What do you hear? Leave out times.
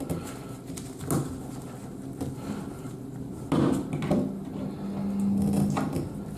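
Long metal tweezers clicking and scraping against a bathtub drain's metal strainer as a hair clog is pulled out.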